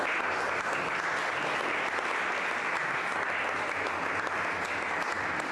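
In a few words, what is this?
applause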